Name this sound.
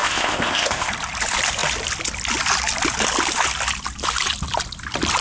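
fish splashing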